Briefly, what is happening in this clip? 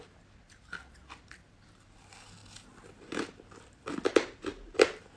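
Crushed ice crunched and chewed in the mouth.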